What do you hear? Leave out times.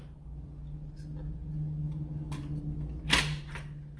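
Plastic parts of an X-Shot Longshot foam dart blaster clicking and knocking as the plunger assembly is handled and pulled apart.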